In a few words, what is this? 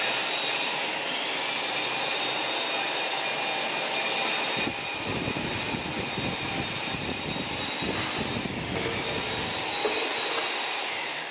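power tool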